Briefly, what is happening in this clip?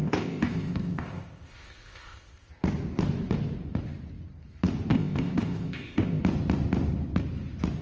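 Rubber mallet tapping a large ceramic floor tile down into its mortar bed, in quick runs of dull taps with short breaks between them.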